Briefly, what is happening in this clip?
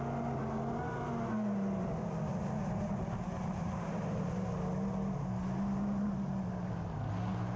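Camera drone's electric motors and propellers whining, heard from the drone itself, with a hiss of rushing air.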